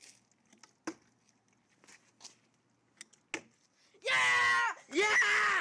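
Two short sharp knocks of a flipped plastic water bottle landing, then, from about two thirds of the way in, a boy's two long, loud, high-pitched excited yells.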